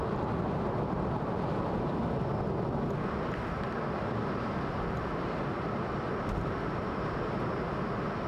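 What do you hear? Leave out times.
Steady road noise of a car driving at expressway speed: tyres on asphalt and the engine running.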